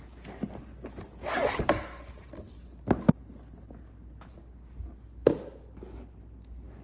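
Rigid cardboard lid of a Starlink box sliding off, a rasping rub about one and a half seconds in, followed by a few sharp taps and knocks of the packaging as it is opened.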